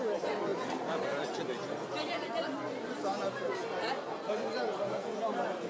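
Crowd chatter: many people's voices talking at once, overlapping into a steady babble with no single clear speaker.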